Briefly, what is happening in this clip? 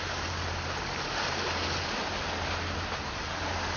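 Sea waves washing and lapping.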